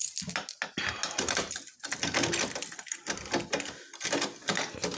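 Key working a door lock: a run of sharp metallic clicks, knocks and rattles as the door is locked.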